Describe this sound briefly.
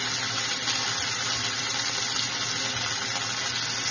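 A chicken thigh frying in oil in a small nonstick frying pan, with a steady sizzle.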